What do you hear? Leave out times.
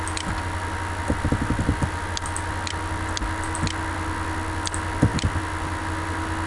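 Scattered computer mouse clicks, about a dozen, over a steady electrical hum and background hiss.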